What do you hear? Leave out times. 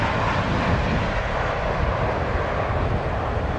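Jet engines of a Boeing 737 airliner as it rolls out on the runway just after touchdown.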